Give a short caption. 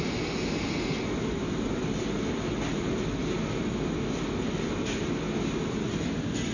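Steady low roar of a commercial kitchen's wok burners and extractor hood, with scattered sharp clanks of metal ladles and spatulas against woks.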